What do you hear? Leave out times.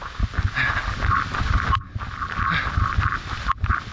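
Rain and wind on a wet camera microphone during a hard run: a steady, heavy rumble with crackling patter over it, the sound cutting out briefly several times.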